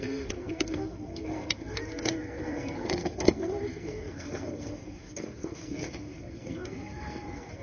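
Small die-cast toy cars clicking and clinking against one another as a hand rummages through a pile of them on a table, over background voices.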